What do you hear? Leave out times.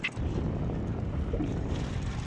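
Safari vehicle driving along a dirt track, its engine and road noise mixed with wind rumbling on the phone's microphone.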